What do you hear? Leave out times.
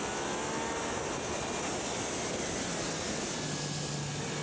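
A Yamaha Niken being ridden on the road: wind and road rush on a camera mounted low at the front wheels, with the motorcycle's engine rising in pitch several times as it pulls.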